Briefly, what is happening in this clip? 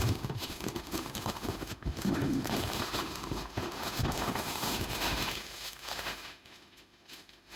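Wrapping being torn and crinkled off a trading-card booster box.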